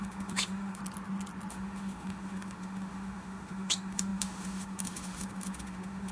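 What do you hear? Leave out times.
A parrot nibbling a water-rinsed spicy shrimp cracker held in its foot: many small, irregular clicks and crunches from its beak, over a steady low hum.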